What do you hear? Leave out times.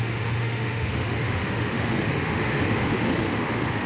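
Surf washing onto a sandy beach: a steady rushing noise with a low rumble underneath.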